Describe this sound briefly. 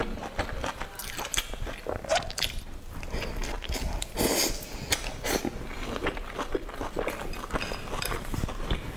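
A person biting and chewing sticky glazed pork up close to the microphone: a steady run of small wet clicks and smacks from the mouth.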